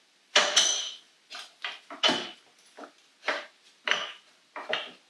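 Irregular metal clinks and knocks as a brake caliper, its mounting plate and spacers are worked onto a motorcycle's rear axle: about ten separate strikes, some with a brief metallic ring.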